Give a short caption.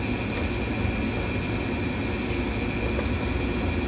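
Steady background hum with a few sharp metallic clicks and knocks.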